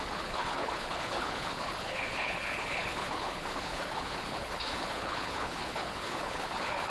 Woody House, 埔里鎮桃米里 - Rainy Day
Rainy Day, Frog chirping, Inside the restaurant
Nantou County, Taiwan, 26 August 2015